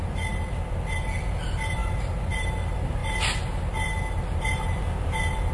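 Diesel locomotive approaching slowly, its engine running with a steady low rumble, while a bell rings about twice a second. A single short click or clank comes about halfway through.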